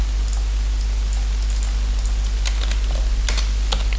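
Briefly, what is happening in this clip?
Computer keyboard typing.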